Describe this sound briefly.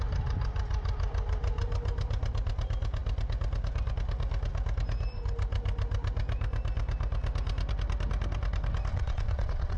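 A 1948 John Deere B's two-cylinder engine is popping in a fast, steady rhythm as it works under load pulling a three-bottom plow.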